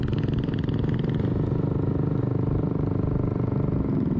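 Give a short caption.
Predator 212 single-cylinder four-stroke minibike engine running under way, with a steady note that rises and falls in pitch several times.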